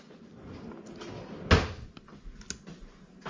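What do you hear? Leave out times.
Scattered knocks and clatter of food preparation on a kitchen counter.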